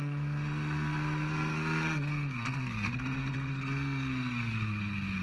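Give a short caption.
190cc pit bike's single-cylinder four-stroke engine under load on a track lap. Its pitch climbs steadily as it accelerates and falls away into the corners, over and over, with a few abrupt dips in pitch along the way.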